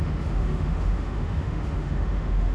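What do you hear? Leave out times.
Car on the move: a steady low rumble of engine and tyres on the road.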